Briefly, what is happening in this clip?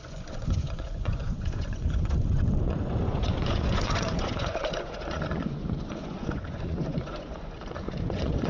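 Mountain bike ridden fast along a dirt trail: wind buffeting the microphone, tyre noise on dirt and leaves, and the bike rattling with sharp knocks over bumps, several times.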